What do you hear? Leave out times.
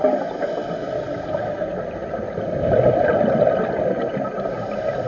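Muffled underwater noise heard through a dive camera's housing.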